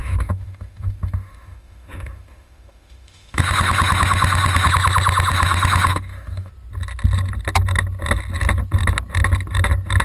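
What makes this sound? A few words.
airsoft rifle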